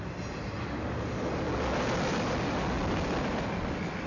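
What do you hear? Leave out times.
Freight cars of an intermodal stack train passing close at speed: a steady, loud rumble of steel wheels on rail, broken by many sharp clicks and knocks from the wheels.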